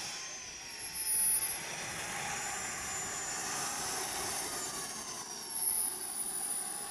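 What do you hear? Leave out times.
Model jet turbine of a Skymaster Viper radio-controlled jet running on the ground. Its high whine rises and falls in pitch as the turbine spools up and down.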